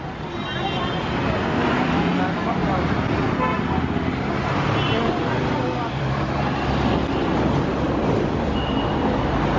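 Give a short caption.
Busy city street traffic: bus, taxi and car engines running past close by, with frequent short horn toots. The sound changes abruptly a few times.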